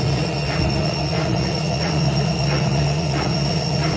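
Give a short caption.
Front-loading washing machine spinning its drum: a steady motor whine with a faint regular beat.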